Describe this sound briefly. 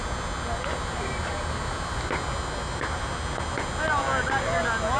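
Scattered distant voices of players calling across an open ball field over a steady background hiss, broken by a few sharp single knocks.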